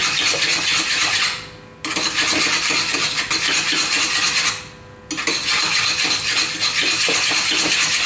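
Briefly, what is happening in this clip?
Chopsticks scraping around the bottom of a stainless steel pot as a milk-and-flour ice cream base is stirred over low heat to thicken it. The rasping is continuous, broken by about six brief pauses.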